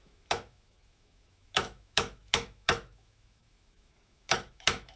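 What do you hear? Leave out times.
Hammer tapping a gear onto a lathe lead screw, striking a copper nut threaded on the shaft end.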